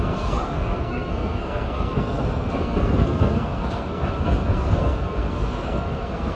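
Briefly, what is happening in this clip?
Electric train running on track, heard from inside the front of the train: a steady rumble of wheels on rail, with clacking as the wheels pass over turnouts.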